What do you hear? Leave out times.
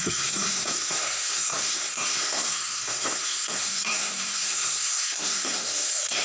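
Ground cauliflower-leaf paste sizzling in hot oil in a metal kadai while a spatula stirs and scrapes it round the pan, being fried down until dry.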